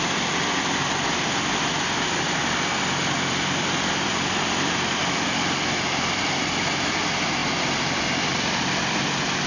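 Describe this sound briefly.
Waste plastic film crushing and washing line running: a steady, loud machinery noise with a constant low hum underneath.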